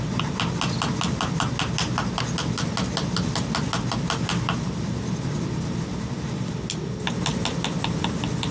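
Pencil lead making quick short shading strokes on paper: a run of dry ticks, about five a second, for several seconds, a pause, then a second shorter run near the end.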